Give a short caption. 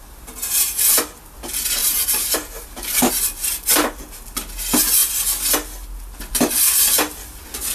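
Metal pizza turning peel scraping across the baking stone of an Ooni Koda oven and clinking against its metal mouth as the pizza is lifted and turned.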